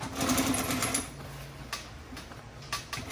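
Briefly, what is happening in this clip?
Industrial walking-foot sewing machine running a top stitch through a vinyl seat cover, in four short runs of rapid stitching with brief stops between them.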